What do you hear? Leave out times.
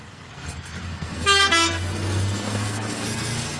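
Scania V8 truck engine running loud and steady right at its exhaust pipe.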